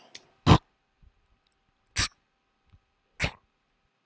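Three beatboxed snare sounds, short sharp mouth-made bursts about a second or so apart, played back from a recording.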